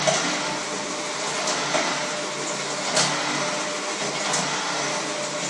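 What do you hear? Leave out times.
Electric hand mixer running steadily in a bowl, its beaters now and then clicking against the bowl.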